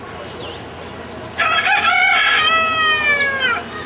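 A rooster crowing once: a single long call starting about one and a half seconds in, loud and falling in pitch at its end.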